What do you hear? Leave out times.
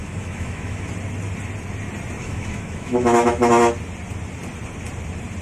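Steady diesel engine and road noise of a Hino RK8 R260 coach under way.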